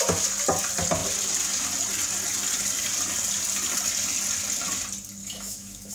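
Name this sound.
kitchen tap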